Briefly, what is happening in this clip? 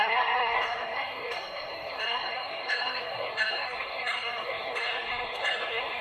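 HO scale model diesel locomotive's sound decoder playing a diesel engine drone with several horn blasts, some short and some long, through the model's small speaker.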